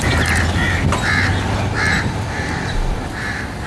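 Crows cawing faintly in a run of short calls about every half second, with a single sharp click about a second in.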